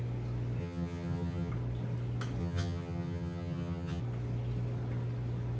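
Aquarium equipment running with a steady low hum and water bubbling in the tank, with a few light clicks a little after the middle.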